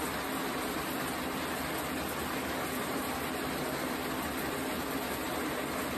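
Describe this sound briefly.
Shower water running steadily, an even hiss of spray.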